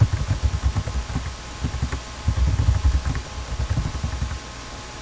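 Computer keyboard typing: irregular runs of key presses, heard mostly as dull low thumps, stopping about four seconds in.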